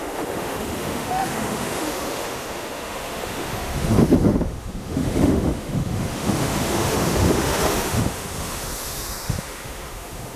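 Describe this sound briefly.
Small waves breaking and washing up a sandy shore.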